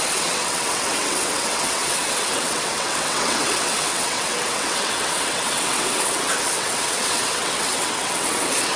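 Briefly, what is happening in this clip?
A sealed Coca-Cola can hissing as a hair-fine jet of cola sprays out under pressure, like an airbrush, from a leak with no visible hole.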